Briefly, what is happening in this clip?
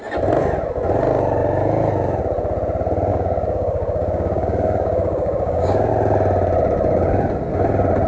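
Motorcycle engine running as the bike rides along.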